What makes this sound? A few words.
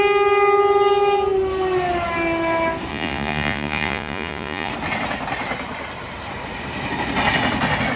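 train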